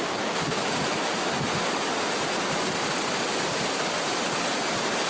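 Steady rush of flowing river water: an even, unbroken hiss.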